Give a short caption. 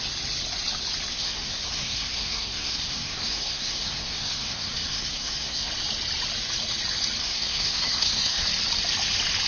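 Water from an Aquascape pond spillway pouring in a sheet into a garden pond.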